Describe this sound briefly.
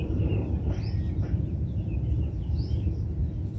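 Many small birds chirping and calling, in short, frequent notes, over a steady low background rumble.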